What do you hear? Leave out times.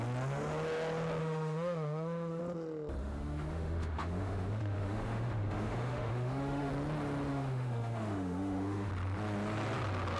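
Suzuki Vitara off-road buggy's engine revved hard, its pitch sweeping up and down over and over as it is driven flat out.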